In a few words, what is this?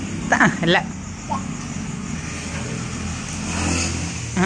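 vehicle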